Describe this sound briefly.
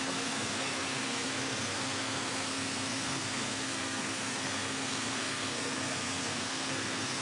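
Heller CNC four-roll hydraulic plate bending roll running as it rolls a metal plate: a steady hum under a constant hiss, with no change in level.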